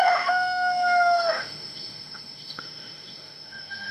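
A bird crowing once: a few short stepped notes, then one long held note that drops away about one and a half seconds in.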